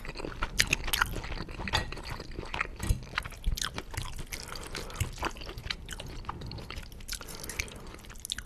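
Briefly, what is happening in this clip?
Close-miked chewing of squid ink pasta with shrimp and cherry tomatoes.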